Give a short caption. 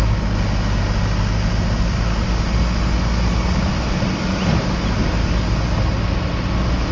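Wind rumbling over the microphone of a camera moving along a road, with a low road-and-vehicle rumble.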